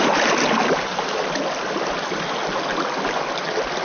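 Small creek's flowing water rushing steadily over riffles, louder for about the first second and then even.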